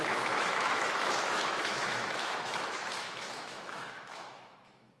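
Audience applauding, many hands clapping at once; the applause fades away over the last two seconds.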